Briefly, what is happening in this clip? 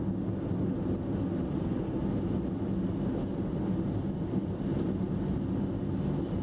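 Steady engine and tyre noise of a car being driven at speed, heard from inside the car.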